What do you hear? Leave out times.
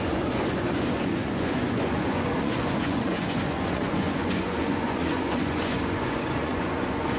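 A diesel-hauled passenger train passing and running away.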